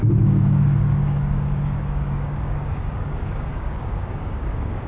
Kienlesbergstraße, Ulm, Deutschland - Kienlesberg Brücke Mallet Stick
For an upcoming sound art project i recorded the new tram bridge (Kienlesberg Brücke) with mallet & Drum sticks. Recorded with 2 Lom Audio Usi Microphones in Spaced AB recording into a Sony M10
Ulm, Germany, 9 July 2018